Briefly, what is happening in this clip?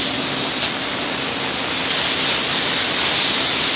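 Borewell drilling rig running: a steady machine drone under a loud continuous hiss.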